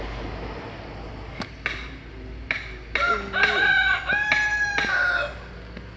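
Rooster crowing once, a drawn-out crow of about two seconds starting about two and a half seconds in. A few faint clicks come just before it.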